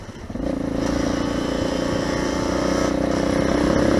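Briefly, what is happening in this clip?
Lifan 250 four-stroke pit bike engine being ridden hard. The pitch climbs and breaks off at gear changes, holds steady under throttle and eases down, with a couple of quick rev blips.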